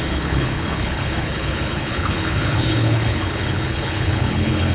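Steady low hum of a pen-style rotary tattoo machine running as it is brought to the skin. A thin high whine joins about halfway through.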